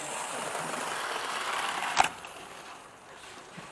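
Model railway side tank locomotive running along the track past the microphone, its motor and wheels growing louder until a sharp click about two seconds in, then fading away.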